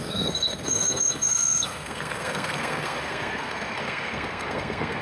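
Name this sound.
train whistle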